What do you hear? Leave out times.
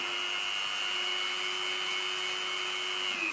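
BDCAT 180 W rotary tool spinning up, its motor driving a flexible shaft with a sanding drum fitted and running free.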